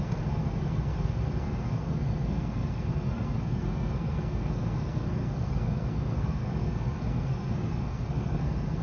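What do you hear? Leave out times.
Cabin noise of a Boeing 717-200 taxiing in after landing: the rear-mounted Rolls-Royce BR715 engines idling and the airframe rolling on the taxiway, heard inside the cabin as a loud, steady low rumble.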